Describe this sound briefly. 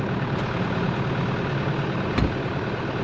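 John Deere 4066R tractor's diesel engine running steadily at idle.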